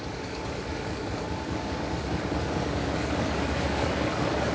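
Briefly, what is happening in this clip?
BB 63000-class diesel-electric locomotive running as it pulls a train of open carriages slowly past, with the sound of wheels on the rails.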